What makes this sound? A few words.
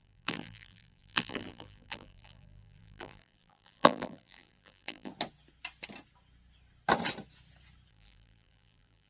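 chopping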